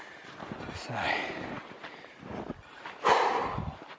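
A man breathing hard while hiking through snow, with two heavy exhales: a moderate one about a second in and a louder one a little past three seconds.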